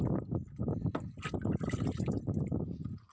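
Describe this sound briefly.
Water being scooped and poured with a small plastic container into a water-filled liner, in several splashing pours broken by short pauses, as shrimp fry are acclimated to new water.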